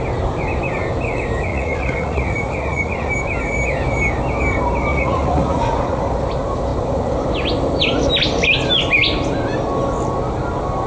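Wild birds calling over a steady background noise. A quick run of repeated chirping notes lasts about five seconds, then a few loud, sharp calls come about seven and a half to nine seconds in.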